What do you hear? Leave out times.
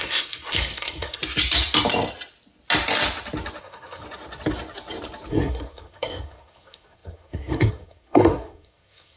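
Metal clinking, scraping and clattering as a screwdriver works at a 48RE transmission's forward clutch drum and its stack of steel and friction clutch plates is pulled out and handled.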